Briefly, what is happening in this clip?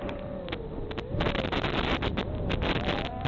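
Small racing quadcopter's electric motors whining, the pitch rising and falling as the throttle changes, over rushing wind noise and crackling clicks.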